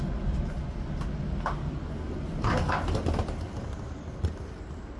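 Rolling suitcase wheels rumbling over a concrete platform, with a few knocks and clicks along the way.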